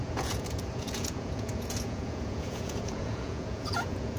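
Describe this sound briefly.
Clear LDPE plastic bag crinkling and rustling as a mini PC is handled and slid out of it, with scattered light knocks, over a steady background hum.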